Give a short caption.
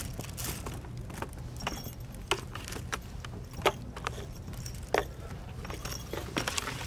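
Scattered crinkles, rustles and light clicks as cats paw and bat at a string wand toy inside a cardboard gift box lined with paper.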